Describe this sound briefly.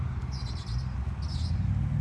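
Car engine idling with a steady low rumble.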